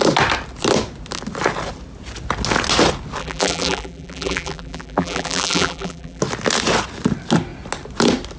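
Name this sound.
slime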